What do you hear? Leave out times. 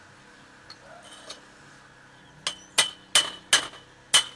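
Welder's chipping hammer striking a fresh stick (SMAW) weld on a steel bar to knock off the slag. About a dozen sharp metallic clinks, each ringing briefly, come in short bursts of two to five strikes.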